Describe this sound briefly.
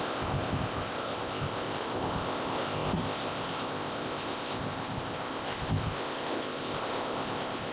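Ocean surf washing and foaming around granite rocks: a steady rush of water.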